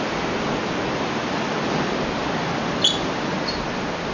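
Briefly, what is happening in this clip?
Steady rushing of ocean surf breaking on the shore below.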